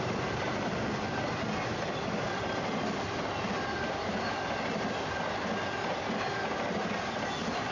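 Intermodal freight cars of a fast BNSF train rolling past: a loud, steady rumble of steel wheels on rail with a repeating clickety-clack.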